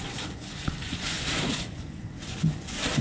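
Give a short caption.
Black leather Sendra cowboy boots stomping and grinding a cheeseburger on a plastic sheet: irregular heel thuds.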